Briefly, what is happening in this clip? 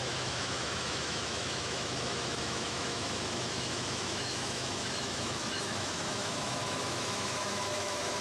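Norfolk Southern GE diesel freight locomotives, with an ES44DC leading, running as they approach and draw level, growing steadily louder. Steady engine drone with rolling wheel and rail noise.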